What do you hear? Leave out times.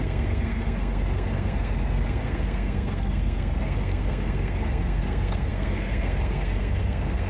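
Steady low rumble of Sailing Yacht A's machinery as the giant yacht manoeuvres slowly under power in the harbour.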